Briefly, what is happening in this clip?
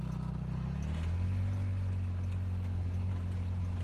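Go-kart's engine running steadily as it drives.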